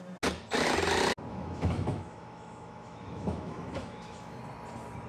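Pneumatic nail gun firing 1-inch nails into a cabinet drawer front: a sharp shot followed by a loud burst of air hiss that cuts off suddenly. After it come a steady hum and a few light knocks.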